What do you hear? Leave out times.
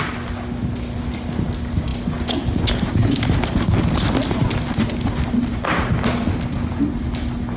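Horse's hooves striking soft sand arena footing at the trot, a steady run of dull footfalls with a few louder thuds. A steady low hum runs underneath.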